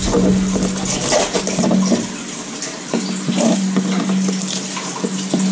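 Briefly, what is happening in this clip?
Fillet knife cutting a crappie fillet away from its skin on a plastic cutting board: scattered wet clicks and taps of the blade and the fish against the board, over a steady low hum.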